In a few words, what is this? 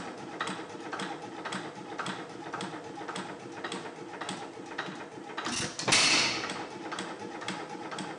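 hit-and-miss engine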